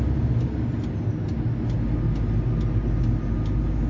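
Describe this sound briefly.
Liebherr 1090-4 mobile crane driving at road speed, heard inside its cab: a steady diesel engine drone under road noise.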